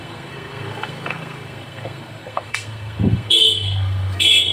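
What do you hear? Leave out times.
Vehicle horns honking.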